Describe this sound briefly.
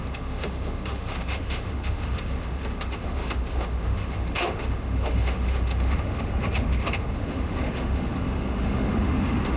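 Irregular small clicks and scrapes of a screwdriver and cable wires against the metal terminals of a circuit-breaker panel.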